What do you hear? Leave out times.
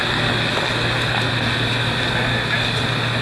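Steady hum of a boat's engine idling at the dock, with wind rumbling on the microphone.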